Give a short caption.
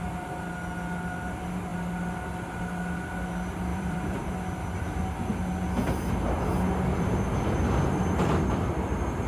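Osaka Metro 66 series train with a Toshiba IGBT VVVF inverter, heard on board while running: the inverter and traction motor whine slowly rises in pitch as the train gathers speed, over a steady wheel-and-rail rumble.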